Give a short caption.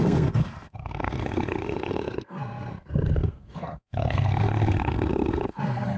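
Jaguar roaring.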